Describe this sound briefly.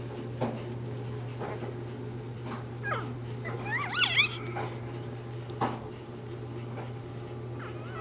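Newborn Bernese Mountain Dog puppies squeaking and whimpering.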